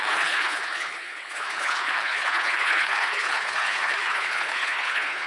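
Audience applauding steadily, easing slightly about half a second in and then picking up again.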